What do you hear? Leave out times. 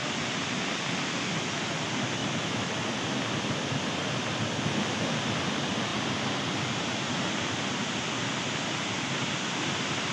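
Steady rushing of a rain-swollen hill stream in spate, muddy floodwater pouring fast over rocks and down the slope.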